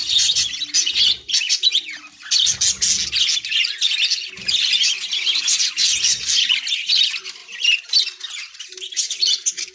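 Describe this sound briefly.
A flock of budgerigars chattering and squawking continuously, many birds at once in a dense, fast twittering.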